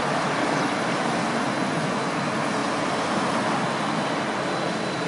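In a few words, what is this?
tram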